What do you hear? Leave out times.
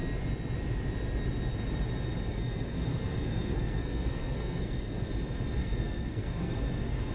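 Ilyushin Il-76's four turbofan engines running steadily during a low pass over the runway, a deep rumble under a high engine whine.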